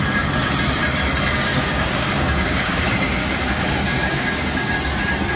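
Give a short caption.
Mount Washington Cog Railway steam locomotive working as it pushes its coach along the rack track, a steady mix of steam hiss and rapid exhaust noise.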